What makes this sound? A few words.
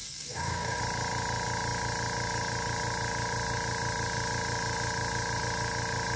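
airbrush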